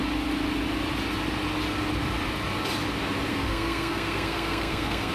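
City-street background noise, steady throughout, with a constant low mechanical hum under it.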